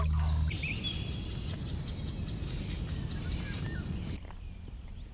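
Riverside outdoor ambience: a steady background hiss with a few scattered bird chirps and whistles, dropping to a quieter level about four seconds in.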